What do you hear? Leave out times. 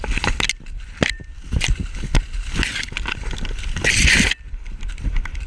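A dog running through snow and dry corn stalks, heard from a camera on its back: irregular crunching, rustling and knocking as stalks and snow brush the mount, over a steady low rumble from the jostling camera.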